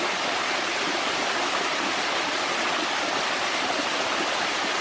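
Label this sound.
stream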